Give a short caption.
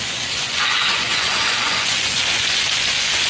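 Garden-hose spray nozzle jetting water onto a small 3D-printed Pelton wheel: a steady hiss and splash of spray off the wheel and the wet pavement.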